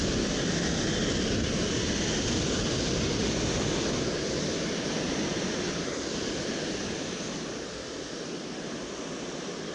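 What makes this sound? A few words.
surf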